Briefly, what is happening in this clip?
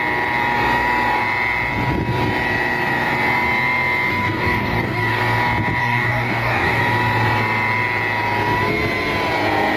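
DeWalt rotary polisher running steadily with its pad pressed on a car's paint: a steady motor whine that wavers slightly in pitch now and then.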